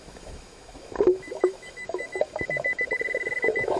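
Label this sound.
metal detector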